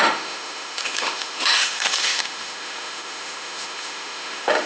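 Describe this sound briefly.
Sharp metal clinks and taps of a box-end wrench, nut and steel pulley bracket being handled on a steel mower deck, in three short clusters with pauses between.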